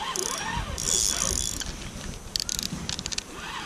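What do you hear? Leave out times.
Spinning reel being cranked.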